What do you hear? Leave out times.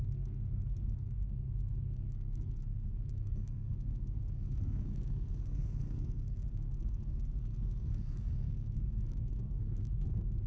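Honda ADV160 scooter's single-cylinder engine running steadily while riding, heard as an even low rumble.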